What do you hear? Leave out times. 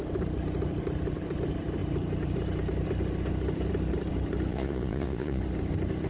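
Small motor scooter's engine running steadily while riding, with some light rattling.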